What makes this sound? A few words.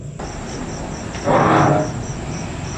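cricket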